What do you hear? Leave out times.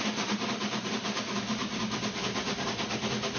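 Steam tram locomotive running, heard from its open cab: a steady, rapid rattling beat from the engine and running gear.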